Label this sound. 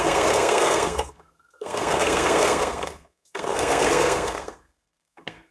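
sewing machine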